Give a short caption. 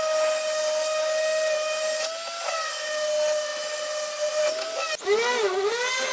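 Electric random orbital sander running on a pine board, its dust port hosed to a shop vacuum.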